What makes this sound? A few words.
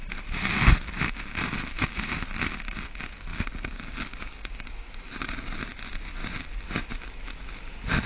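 wind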